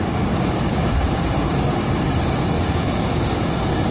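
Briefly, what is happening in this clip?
Onboard running noise of a Nishi-Kyushu Shinkansen N700S Kamome train approaching a station: a steady rumble of wheels and air.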